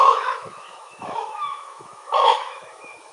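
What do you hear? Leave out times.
Ravens calling over and over.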